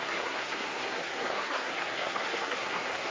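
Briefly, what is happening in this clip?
Steady rush of running water: geyser runoff splashing down a narrow channel in a mineral bank into a flowing river.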